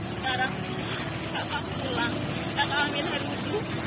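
Steady low background rumble with indistinct voices over it.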